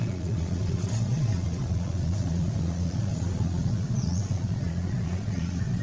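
Steady low rumble with a few short, faint high chirps over it.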